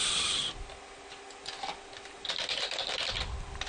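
Computer keyboard typing: a quick run of keystrokes about two and a half seconds in, entering a short word. A brief hiss sounds at the very start.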